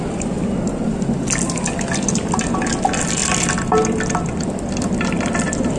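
Coconut water and agar agar mixture poured in a thin stream into a glass dish, trickling and dripping faintly, with one light knock about three and a half seconds in.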